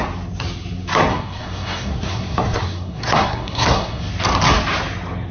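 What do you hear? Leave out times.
Kitchen knife cutting vegetables on a plastic cutting board.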